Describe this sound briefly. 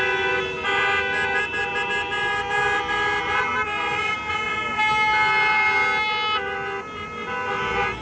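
Many car horns honking together in long, overlapping blasts as a convoy of cars drives past, with the cars' engines and tyres underneath.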